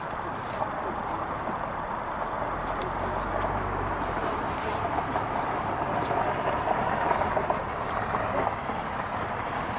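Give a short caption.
Indistinct murmur of voices over a steady outdoor noise.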